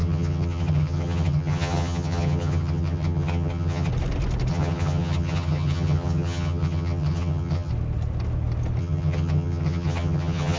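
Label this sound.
SUV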